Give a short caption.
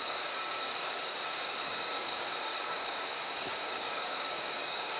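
Steady machine whine of several high tones over a constant rushing noise.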